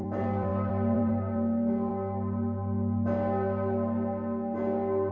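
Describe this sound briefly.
The Leipzig Nikolaikirche's bell no. 1, 'Osanna', tuned to g°, ringing alone.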